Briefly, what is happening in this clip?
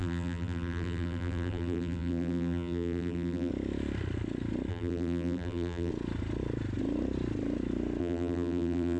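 X-Pro Titan 250cc dirt bike's single-cylinder four-stroke engine running while riding a dirt trail.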